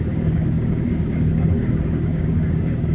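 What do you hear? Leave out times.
Poultry house exhaust fans running steadily: an even rushing drone with a constant low hum.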